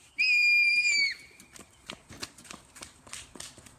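A whistle blown once, a steady high note lasting about a second that drops slightly as it cuts off. It is followed by quick, light footsteps of someone running on concrete.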